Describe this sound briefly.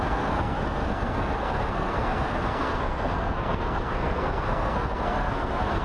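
Steady loud wind rushing over the microphone of a camera riding on a moving steel wing roller coaster train, mixed with the train's running noise on the track.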